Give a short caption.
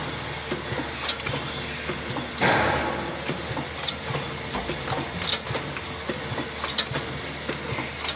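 Automatic two-nozzle piston-pump bottle filling and capping machine running.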